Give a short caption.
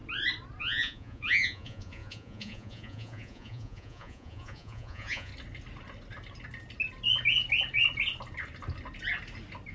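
Hot water from a kettle trickling steadily onto ground coffee in a cloth coffee strainer, faint under everything else. Over it a bird chirps.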